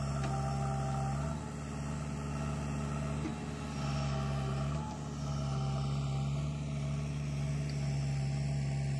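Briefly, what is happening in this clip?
Diesel engine of a JCB 3DX backhoe loader running steadily while it digs, dipping briefly now and then under load.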